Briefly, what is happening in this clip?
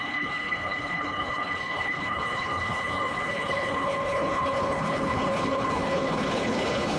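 Level crossing warning bell ringing as a steady, rapidly pulsing tone.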